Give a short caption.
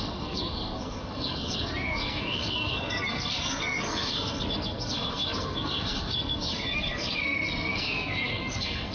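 Birds at dawn: many birds chirping and calling at once, dense and continuous, over a steady low background rumble.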